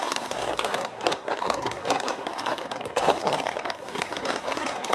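Plastic wrapping crinkling and rustling as hands handle and turn a part wrapped in a clear plastic bag, starting abruptly. The crackle is continuous and irregular.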